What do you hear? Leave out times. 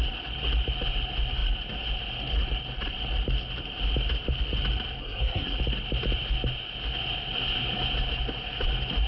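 Wind buffeting the microphone and water rushing and slapping under a windsurf board sailing fast through chop: a loud, steady rumble.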